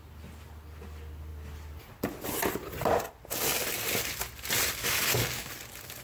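Bubble wrap and a cardboard box rustling and crinkling as a bubble-wrapped motorcycle radiator fan and its wiring are handled and lifted out of the box. The rustling starts about one and a half seconds in, lasts around four seconds and has two sharper crackles.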